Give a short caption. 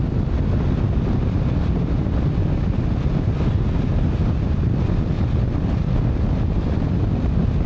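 Motorcycle ridden at steady road speed, heard from the rider's camera: a loud, steady, low rush of wind on the microphone, with engine and road noise mixed in underneath.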